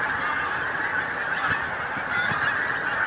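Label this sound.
geese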